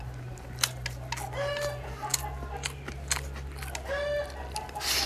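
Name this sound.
chicken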